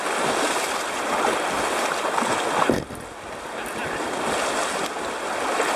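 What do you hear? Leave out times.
Whitewater of a small river rapid rushing close around a kayak's bow as it runs through, with scattered splashes against the hull.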